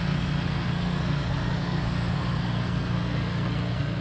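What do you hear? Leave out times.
1955 Jaguar XK140's 3.4-litre twin-cam straight-six idling steadily at a fast idle after a cold start. The revs are held up by the auxiliary starting carburettor, which stays switched on while the engine is cold.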